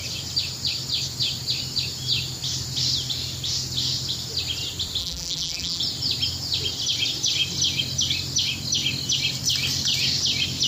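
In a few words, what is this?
outdoor ambience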